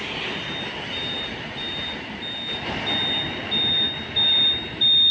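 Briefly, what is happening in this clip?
Passenger train coaches running across a steel girder river bridge: a loud, continuous rumble and clatter of wheels on the bridge.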